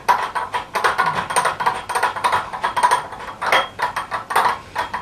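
Brass headgear of a crosshead basin tap being turned by hand back into the tap body: a quick, irregular run of small clicks as the metal parts turn on the thread.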